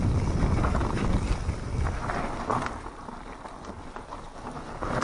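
Mountain bike descending a dirt forest trail: tyres rolling over dirt and dry leaves, the bike rattling, and wind rushing on the microphone. The rushing is loudest in the first half, with a sharp knock about two and a half seconds in, after which it is quieter.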